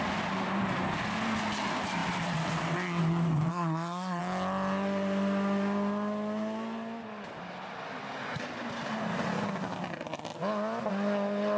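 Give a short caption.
Renault Clio RS rally car's four-cylinder engine revving hard on a stage, with the pitch climbing and dropping repeatedly as it shifts through the gears over several passes.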